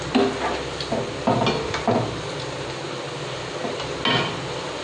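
Besan sev frying in hot oil in a kadhai with a steady sizzle. A perforated steel skimmer knocks against the pan several times, sharply, as the fried coil is turned and pressed.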